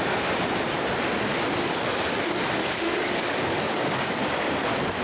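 Empty auto-rack freight cars rolling past close by: a loud, steady rush and rattle of steel wheels on the rails.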